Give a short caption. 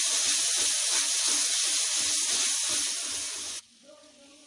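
Tomato, ginger and green-chilli puree sizzling loudly as it hits hot mustard oil in a kadhai and is stirred.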